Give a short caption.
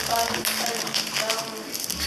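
Plastic cling film over a meat tray crinkling and crackling as a gloved hand presses and handles it, with a few sharp clicks.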